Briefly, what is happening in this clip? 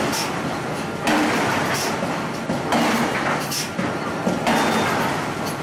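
Forging power hammer working a red-hot steel disc.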